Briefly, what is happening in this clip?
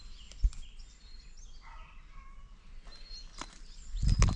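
Free-ranging chickens: many short, high chirps and peeps over scattered clicks and scuffs.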